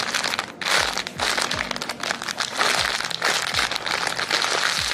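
Thin clear plastic packaging crinkling continuously as a cake-shaped foam squishy toy is handled and squeezed inside it.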